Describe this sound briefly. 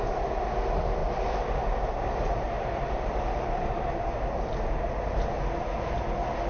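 SEPTA Market-Frankford Line train running along the track, heard from inside the car: a steady rumble of wheels on rail with a humming tone over it and a few faint clicks.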